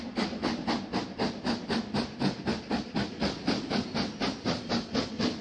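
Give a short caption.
LMS Black 5 two-cylinder 4-6-0 steam locomotive No 44871 working under steam.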